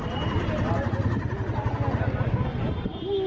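Several voices talking over one another in a street crowd, with a motor vehicle's engine running close by underneath for most of the stretch.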